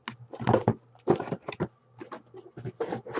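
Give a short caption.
A cardboard hobby box of 2013-14 Select basketball cards being opened and its foil packs handled.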